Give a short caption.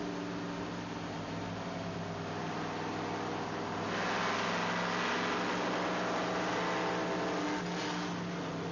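A race car's engine heard from inside the cockpit, running steadily at low revs.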